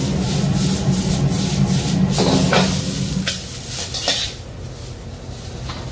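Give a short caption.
Gas wok burner running with a steady low rumble under a carbon-steel wok.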